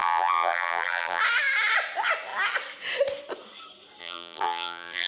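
A woman laughing hard in quick repeated bursts, dying away about three seconds in.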